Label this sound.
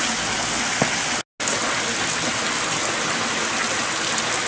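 water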